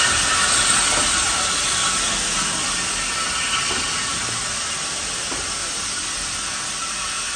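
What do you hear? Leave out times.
A steam-hauled train on the move, heard from the carriage window: the locomotive's steam hiss over irregular low knocks from the wheels on the track.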